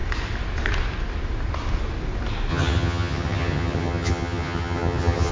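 A roll of adhesive tape being handled and strips pulled from it, with a few faint clicks, over a steady low rumble.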